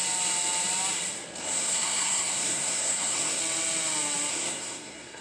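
Chainsaw running at full revs, cutting into a corkscrew willow trunk. The revs dip briefly a little over a second in, climb again, then fall back to idle near the end.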